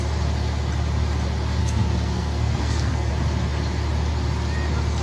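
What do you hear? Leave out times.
Steady low rumble of busy outdoor street ambience, with faint scattered ticks.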